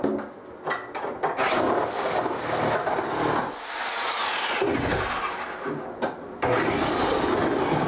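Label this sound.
reciprocating saw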